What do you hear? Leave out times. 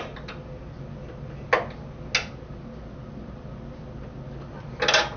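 Ratchet wrench clicking in short bursts of strokes as the band saw's drive-belt tension bolt is tightened.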